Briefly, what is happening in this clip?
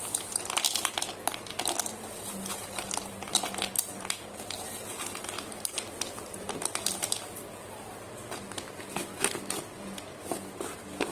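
Slate pencils crushed under a pestle in a bowl: a run of irregular sharp cracks and crunches as the sticks snap into small fragments.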